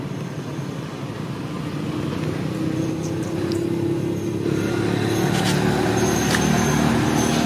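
A distant motor engine hum that slowly grows louder, as of a vehicle drawing nearer.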